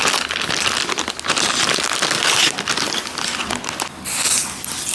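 Clear plastic bag crinkling and crackling as a stack of thin plastic visor tear-off films is handled and pulled out of it.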